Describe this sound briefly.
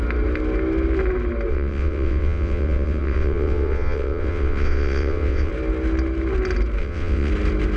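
Honda S2000's four-cylinder engine at track speed, heard from inside the open cockpit.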